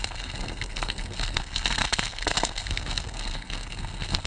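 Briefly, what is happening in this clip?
Mountain bike riding a dirt singletrack: a steady rush of wind and tyre noise with a constant stream of small clicks and rattles from the bike.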